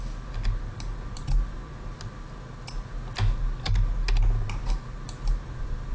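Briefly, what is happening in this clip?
Computer mouse and keyboard clicks, irregular and scattered, over a low steady hum.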